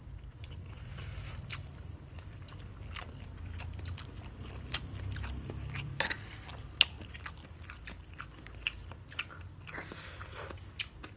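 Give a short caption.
Close-up chewing and biting sounds of people eating fried rice, with sharp clicks and scrapes of metal spoons against ceramic plates scattered throughout.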